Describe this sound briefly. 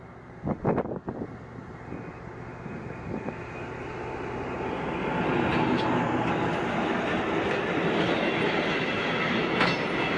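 A DB class 294 diesel-hydraulic shunting locomotive hauling a freight train.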